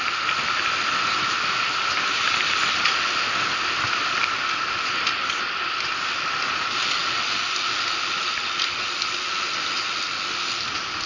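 Steady hiss of riding noise from a bicycle on the move, wind and tyres on the road, with a faint steady whine through it and scattered small ticks.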